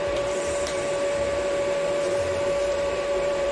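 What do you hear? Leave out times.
TIG welding arc burning on a steel tube: a steady hum with a constant high, even tone over a hiss.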